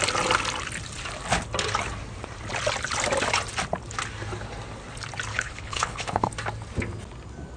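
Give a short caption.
Hands swishing and squeezing shredded vegetables in water in a metal basin.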